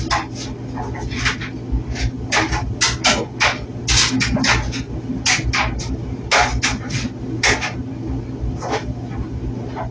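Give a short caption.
Clothes dryer running.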